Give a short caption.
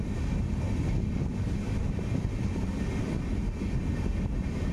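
Freight train of tank wagons running past close alongside on the next track.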